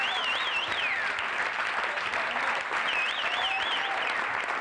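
Audience applauding and cheering, with a warbling whistle near the start and again about three seconds in.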